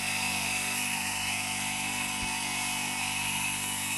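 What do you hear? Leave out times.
Small petrol engine of a backpack mist-blower sprayer running steadily at high speed, spraying pesticide, and growing fainter as the operator walks away down the field.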